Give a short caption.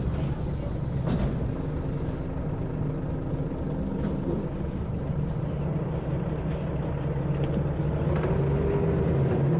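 Scania L94UB bus heard from inside, its diesel engine and ZF gearbox running.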